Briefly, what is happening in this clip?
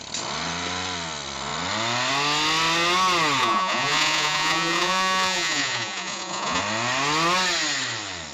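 Kawasaki 22.6cc two-stroke petrol model-boat engine running on a homemade carburettor.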